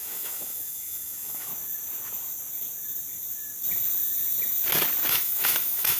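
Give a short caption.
Steady high-pitched drone of forest insects.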